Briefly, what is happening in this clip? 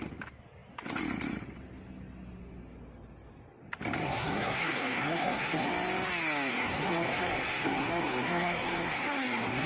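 A freshly rebuilt two-stroke chainsaw engine, with a new crankshaft and an aftermarket cylinder, is pull-started on its test run: a few short strokes of the starter cord.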